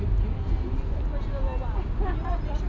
sounding traffic lights at busy street downtown in the early afternoon
soundmap international
social ambiences/ listen to the people - in & outdoor nearfield recordings